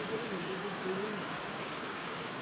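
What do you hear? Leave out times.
Steady high-pitched insect drone in forest.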